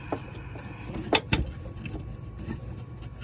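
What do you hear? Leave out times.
Scattered clicks, knocks and rattles of hands working at a pickup's removed horn assembly and its wiring connectors, over a steady low hum.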